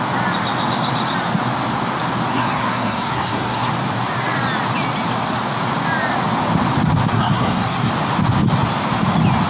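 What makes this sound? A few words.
insects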